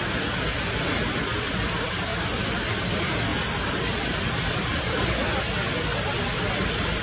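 Steady high-pitched insect chorus: a continuous buzz in two pitches, unbroken and even.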